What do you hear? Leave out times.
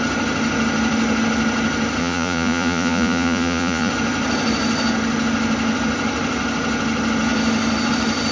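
CNC milling machine's spindle running steadily while turning a small brass workpiece.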